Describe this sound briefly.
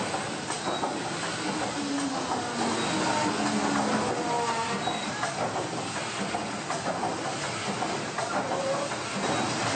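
Paddle steamer Waverley's triple-expansion diagonal steam engine running: a steady mechanical clatter and hiss from the moving cranks and rods, with a low tone that rises and falls again and again.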